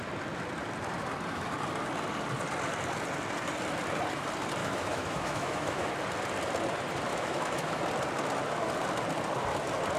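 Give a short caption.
O gauge model train running past on its track: a steady rolling rumble of metal wheels on the rails.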